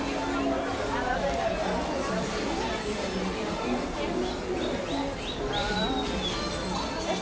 de Mayo, Cochabamba, Bolivia - Mercado 25 de Mayo, Cochabamba
A 4 channel recording mixed down to stereo, front mic was an Audio-Technica 4029 mid side mic, rear mics were 2x Rode Lavaliers, recorded onto a SD 664.
20 April 2017